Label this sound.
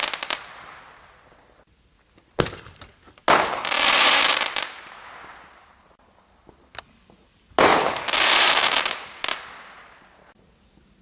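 firework shell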